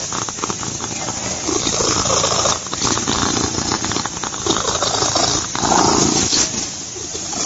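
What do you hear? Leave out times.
A domestic cat purring right at the microphone, swelling and fading in waves.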